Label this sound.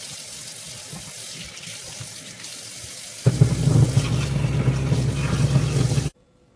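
water tap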